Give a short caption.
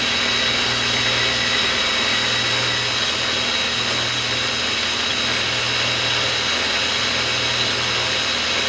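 Metal lathe driven by a converted DC motor, running steadily with a low hum and a thin high whine while the carriage is fed along a turning cut; the owner finds the DC motor short of power.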